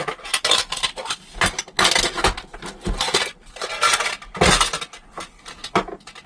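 Small fishing-tackle items and their plastic packaging handled on a tabletop: irregular rustling and crinkling with light clicks and clinks.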